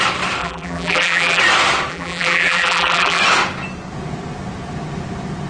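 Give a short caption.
Electric drive motors of a mobile robot whining as it rolls over a hard floor, the whine wavering up and down in pitch.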